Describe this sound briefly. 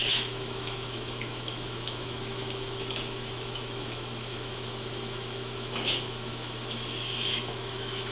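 Steady low hum in a machine shop, with scattered light metallic clinks and taps of tools being handled at the mill.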